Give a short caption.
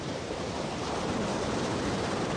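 Ocean surf.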